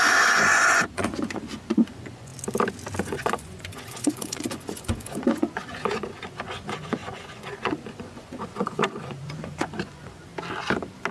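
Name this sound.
blowtorch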